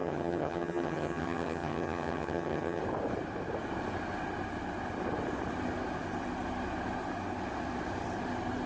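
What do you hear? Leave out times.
LiuGong single-drum soil compactors (road rollers) running and driving past: diesel engines and heavy steel drums make a steady, loud mechanical rumble with a rattling clatter.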